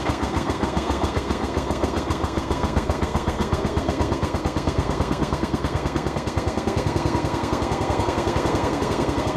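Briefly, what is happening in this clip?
Newly installed gasoline engine on a Terramite backhoe cold-started.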